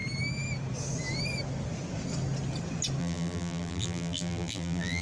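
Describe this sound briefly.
Baby macaque crying in short, high-pitched squeaks that rise in pitch, repeated several times.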